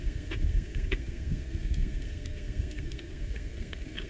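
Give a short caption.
Scattered light clicks and taps of a circuit board and plastic mixer casing being handled and fitted together, over a low handling rumble.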